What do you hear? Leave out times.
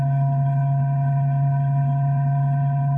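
Electrical whine of a JR East E2-1000 series Shinkansen's 3-level IGBT VVVF inverter and traction motors, picked up by an induction coil, running in synchronous unipolar 1-pulse mode under acceleration. It is a steady, loud chord of pure tones that rises slowly in pitch as the train gathers speed.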